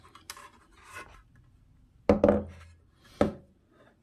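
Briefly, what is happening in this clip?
Handling noise from a 12-inch speaker driver being moved and touched by hand: light scrapes and clicks.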